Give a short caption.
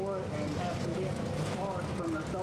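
Talking continues over a steady low rumble of race car engines running in the background.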